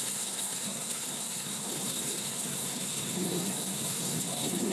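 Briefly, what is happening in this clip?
Heavy thunderstorm rain pouring steadily.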